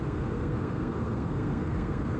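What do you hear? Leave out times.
Airbus A320 cabin noise in flight: jet engines and airflow as a steady, deep, even rumble, with a faint steady hum.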